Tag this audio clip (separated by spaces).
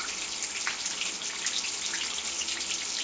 bath bathroom Shower sink water